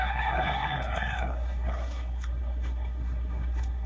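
A rooster crowing once, a wavering call of about two seconds right at the start. Afterwards, light clinks of a spoon and fork on a plate.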